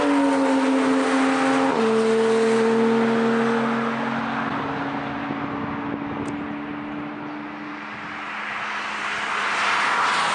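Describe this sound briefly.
Several cars passing one after another at track speed through a bend, each engine growing louder and fading away, with engine notes changing pitch through gear changes.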